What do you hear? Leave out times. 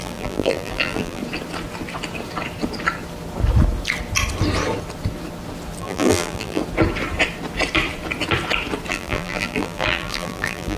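Close-miked eating of cheese-topped tteokbokki: wet chewing and mouth sounds.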